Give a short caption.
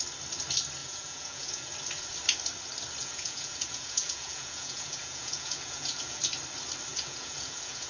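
Shower running.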